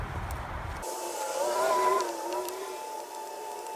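A faint, distant engine drone with a slightly wavering pitch, over a low background rumble that drops away about a second in.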